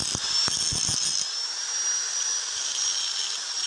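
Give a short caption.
Angle grinder running at full speed, its abrasive disc grinding the edge of a steel cleaver blade. A steady high whine that sags in pitch for a moment each time the disc is pressed into the steel.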